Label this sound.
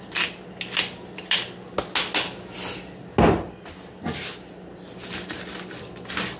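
pepper mill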